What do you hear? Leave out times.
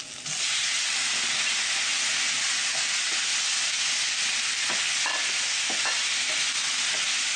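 Onions sizzling in a stainless steel skillet.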